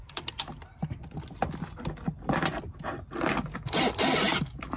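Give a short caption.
Cordless drill driving the clamp screws into a battery cable terminal end, cranking them down tight for a good connection.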